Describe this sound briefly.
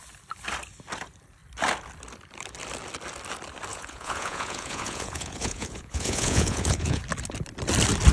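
A clear plastic bag crinkling and rustling loudly in irregular bursts as a caught fish is handled in it, along with grass rustling.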